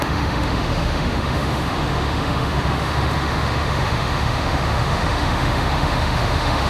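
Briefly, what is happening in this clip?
Class 158 diesel multiple unit's underfloor diesel engines running steadily as the train moves slowly through the station.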